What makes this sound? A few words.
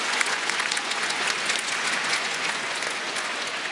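crowd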